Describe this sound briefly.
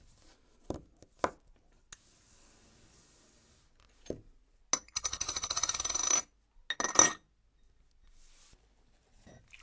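Small metal watch parts and watchmaker's tools clicking and clinking on a hard surface.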